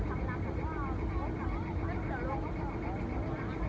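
A boat's engine running steadily: a low rumble under a constant hum, with indistinct voices over it.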